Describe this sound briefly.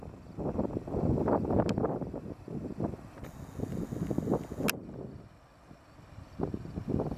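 Wind buffeting the camera microphone.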